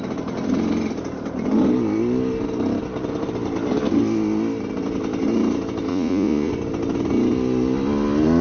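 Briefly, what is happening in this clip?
1990 Suzuki RM125's single-cylinder two-stroke engine being ridden, its pitch rising and falling again and again as it is revved up and eased off.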